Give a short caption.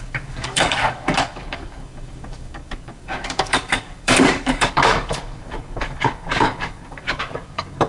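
Irregular knocks, clicks and rustling as an Epson L3250 inkjet printer's plastic casing and power cable are handled and shifted about.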